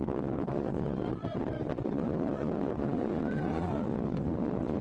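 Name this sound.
shouting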